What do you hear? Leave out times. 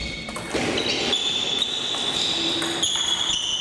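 Table tennis rally.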